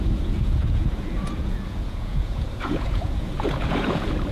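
Low wind rumble on the microphone, with water splashing and streaming around a landing net as it is lifted out of the lake with a fish in it, about three to four seconds in.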